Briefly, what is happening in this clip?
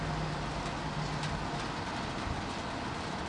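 Steady city ambience: a low rumble of distant traffic under light rain, with a few scattered drop ticks.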